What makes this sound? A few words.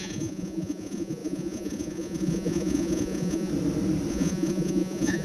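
hammer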